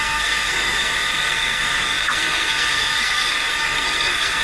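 Steady recording noise: a hiss with a faint whine of several held tones, broken by a single short click about two seconds in.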